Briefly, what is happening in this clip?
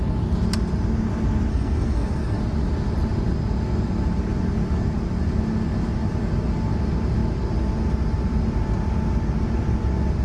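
Cabin noise inside an Air France Airbus A380 on the ground before its takeoff roll, its Engine Alliance GP7200 engines running at low power.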